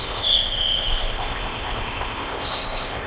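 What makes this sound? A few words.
birds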